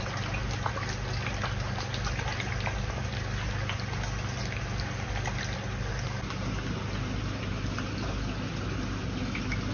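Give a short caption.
Koi feeding at the surface of a crowded pond, many small splashes and sucking pops as they take floating pellets, over a steady rush of moving water and a low hum.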